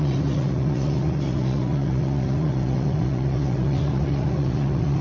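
A steady low mechanical hum at an unchanging pitch, like a motor running at constant speed.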